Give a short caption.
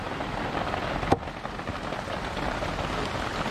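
Steady rain hiss, broken by several sharp knocks of a heavy curved knife chopping skipjack tuna on a wooden block.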